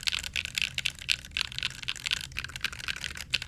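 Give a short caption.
Typing on a rebuilt 60% mechanical keyboard in a clear acrylic case with clone keycaps. It starts as short bursts of key clacks with pauses between them.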